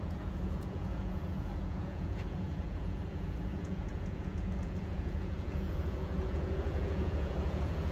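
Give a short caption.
Interior ride noise of a Dubai Metro train.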